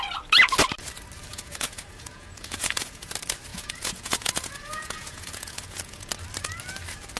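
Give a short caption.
Plastic LEGO bricks clicking and rattling as parts of a brick-built model engine are handled and pressed together, in fast-forwarded footage.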